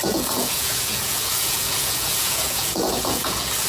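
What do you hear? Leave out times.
Beaten egg and rice frying with a steady sizzle in a hot steel wok as a metal ladle stirs and scrapes it.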